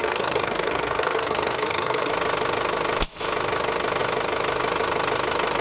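Ford Transit 2.5 diesel engine idling with a steady clatter. About three seconds in comes a single sharp crack: the HHO (hydrogen-oxygen) gas bubbling out of the electrolyser's bubbler jar being ignited.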